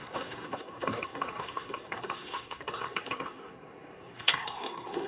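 A utensil clinking and scraping against the inside of a glass jar as slime is stirred, in quick irregular taps. Near the end a louder wavering, voice-like call begins.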